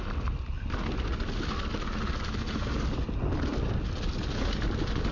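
Mountain bike riding fast downhill over leaf-covered dirt: tyres rolling and the bike rattling over bumps, under a low rumble of wind buffeting the microphone.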